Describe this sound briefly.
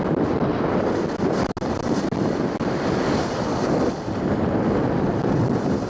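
Wind rushing over the microphone of a camera worn by a skier going downhill, a steady loud rush with brief dips.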